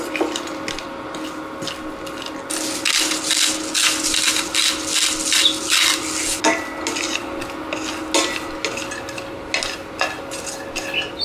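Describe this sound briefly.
Wooden spatula stirring chopped walnuts in a stainless steel pan, clacking and scraping against the metal.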